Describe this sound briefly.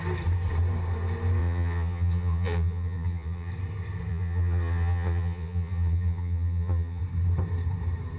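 Race car engine revving up and down again and again under hard driving, heard from inside the stripped, roll-caged cabin.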